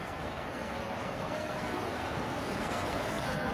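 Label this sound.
wind and water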